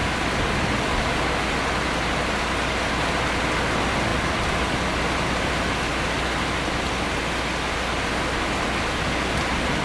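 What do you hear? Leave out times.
Thunder rumbling over steady rain.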